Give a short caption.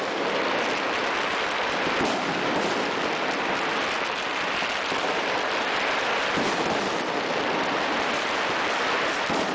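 Many fireworks and firecrackers going off at once in a continuous, dense crackle of overlapping bangs and pops, with no pause.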